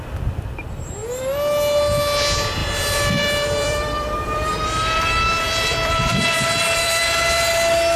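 Eachine Micro Skyhunter RC plane's brushless electric motor and propeller whining in flight. The high whine comes in about a second in, then its pitch creeps slowly higher as it grows louder.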